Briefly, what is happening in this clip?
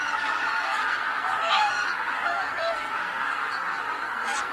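A large flock of greater white-fronted geese in flight, calling in a dense, continuous chorus of honks.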